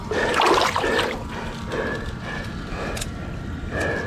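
Water sloshing around a person's legs as they wade in waist-deep, muddy water, with a louder surge about a second in.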